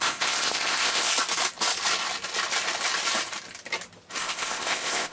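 Dry, crisp etimek rusk slices being handled and laid into a glass baking dish: a crackly rustling and scraping of the toasts against each other and the dish, breaking off briefly about four seconds in.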